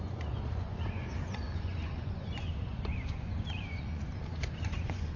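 Several birds chirping in short calls, over a steady low rumble, with irregular sharp clicks like footsteps of someone walking.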